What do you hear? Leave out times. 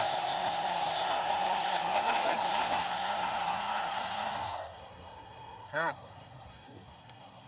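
Diesel engine of a long cargo truck pulling hard up a steep hairpin, its note rising as it gathers speed.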